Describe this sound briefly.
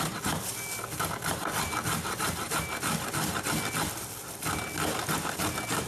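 Carrot being grated by hand on a stainless steel box grater.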